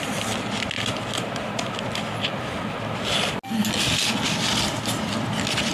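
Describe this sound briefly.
Hands handling a cardboard box and the paper inside it.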